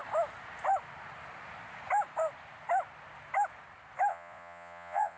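Small Dachshund/Beagle mix barking in short, high-pitched yips, about nine in an irregular run, over a steady background hiss.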